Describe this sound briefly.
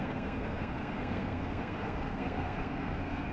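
Interior of an R143 subway car running at speed through a tunnel: a loud, steady rumble of wheels on rail and car noise, with a faint high whine now and then.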